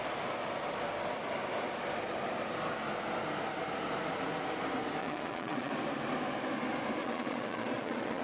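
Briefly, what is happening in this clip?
5XZD-15AC grain cleaner and grader running steadily, its screens and drives working grain through the machine in an even mechanical din.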